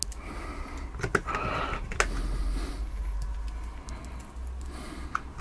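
Scattered sharp clicks and taps of a hair straightener's plastic housing and cover being handled and fitted on, with short scraping rustles in between.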